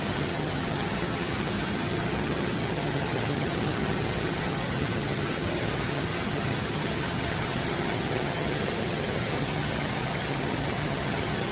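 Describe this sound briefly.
Large diesel generator sets running under power in a hall, a loud, steady engine drone with a constant hum that does not change.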